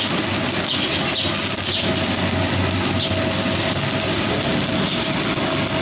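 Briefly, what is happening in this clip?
Crocodile tenderloin sizzling on a wire grill over charcoal, with steady small crackles.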